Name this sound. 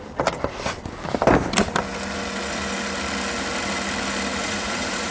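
knocks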